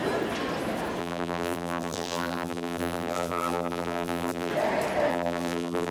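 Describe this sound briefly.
Steady murmur of crowd chatter in a busy dog-show hall, with dogs yipping and whining at intervals over it.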